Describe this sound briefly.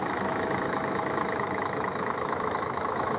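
City street traffic with trams and buses passing: steady vehicle running noise.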